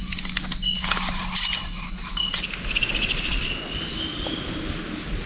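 Insects calling in a forest: a steady high-pitched buzzing, with short chirps repeating every second or so and a rapid pulsing trill that starts about two and a half seconds in. A brief scratchy noise about one and a half seconds in.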